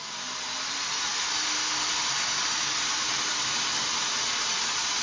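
Power drill with a 6 mm bit boring a hole into a ceiling. It spins up over the first half second, then runs steadily.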